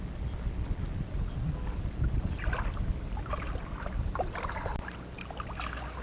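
Shallow seawater splashing and sloshing as someone wades and reaches into it, with small splashes and clicks from about two seconds in, over a steady low rumble on the microphone.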